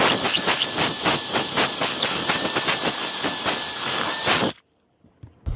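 Cordless drill with a large bit boring through a plastic template and the gunnel behind it, a steady grinding with a fast rhythmic chatter. It cuts off suddenly about five seconds in, and a few faint handling knocks follow.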